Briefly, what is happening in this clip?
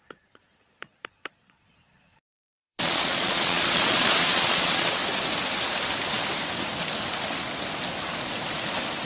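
Sea waves breaking and washing over shoreline rocks: a steady rushing of water.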